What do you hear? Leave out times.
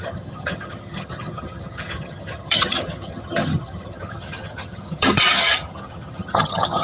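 Metal cookware and utensils clinking and knocking against an aluminium pot and metal bowls while a pot of chicken curry is handled and stirred.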